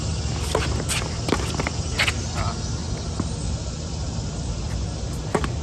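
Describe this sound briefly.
Tennis rally on a hard court: sharp pops of racket strings striking the ball.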